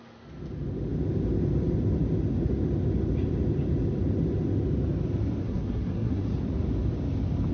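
Jet airliner cabin noise: a loud, steady low rumble of the engines and rushing air, heard from inside the cabin, which sets in about half a second in.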